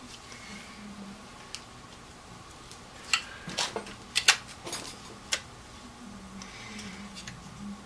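A few light clicks and taps, about five or six of them spread over a couple of seconds around the middle, as the Philips CD drive unit is handled and its connectors are plugged back into the CD player.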